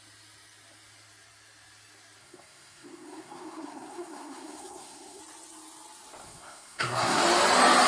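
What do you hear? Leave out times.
Tap water running quietly into a washbasin.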